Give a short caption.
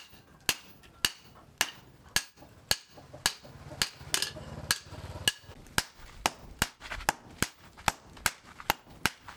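Hand hammer beating red-hot car-axle steel into an axe head on a steel anvil.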